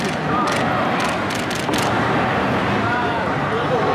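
Indistinct voices and crowd noise, steady throughout, with about six sharp clicks in the first two seconds.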